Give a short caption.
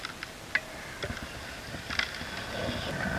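Small electric motors and gear drive of an RC scale snowcat with three motors, whining steadily as it pushes through deep snow, with scattered clicks.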